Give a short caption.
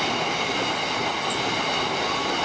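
A Class 59 diesel locomotive.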